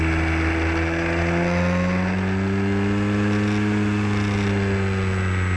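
Model airplane motor and propeller running steadily in flight, heard from a camera on the plane, with a hiss of passing air. The pitch rises slightly about halfway through and then eases back.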